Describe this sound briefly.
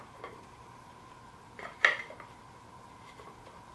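Sharp blows struck through a wooden block against the cast transmission housing of a BCS 725 two-wheel tractor, to knock loose a stuck rear cover. There are about nine short knocks, many in quick pairs.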